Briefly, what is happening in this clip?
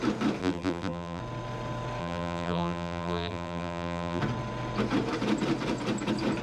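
Bilt Hard 10-inch benchtop drill press, 3/4 hp motor turning slowly at 350 RPM, running while its bit cuts through a stainless steel exhaust bung.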